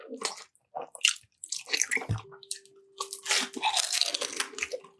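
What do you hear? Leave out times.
Close-miked chewing and lip smacking of a person eating soft braised pig's trotters: a steady run of short, wet clicks.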